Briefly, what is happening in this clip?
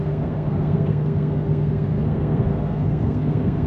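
Steady low drone of ships' diesel engines across the water, with a constant hum held at two steady pitches.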